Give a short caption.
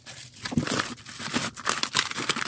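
Thin clear plastic packaging bags crinkling and rustling in irregular bursts as small items are handled and slipped into them.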